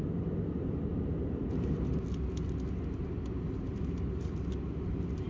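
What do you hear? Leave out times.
Steady low rumble of engine and airflow noise inside an Airbus A321 cabin in flight.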